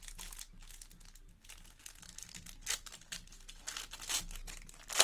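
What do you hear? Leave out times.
Trading cards and plastic card holders being handled at close range.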